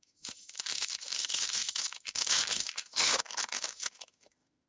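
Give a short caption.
A foil trading-card pack wrapper being torn open and crinkled by hand. A few light ticks come first.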